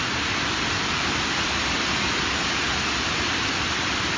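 Water pouring over a reservoir outflow weir and churning into the pool below: a steady, even rush.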